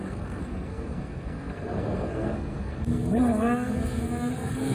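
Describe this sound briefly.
Dirt bike and motorcycle engines revving as several bikes ride past in wheelies, their engine notes rising and falling.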